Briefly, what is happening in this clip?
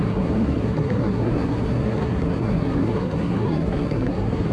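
Steady cabin noise of an Airbus A320 in its climb after takeoff: jet engines and rushing air heard through the fuselage as a loud, even, low rumble, with a faint steady high whine.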